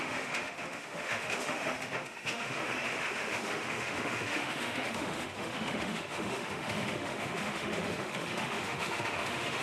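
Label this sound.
machinery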